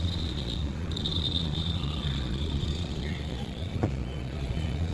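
Steady low rumble of a car idling at the kerb, with a steady high-pitched buzz over it and a brief faint squeak about four seconds in.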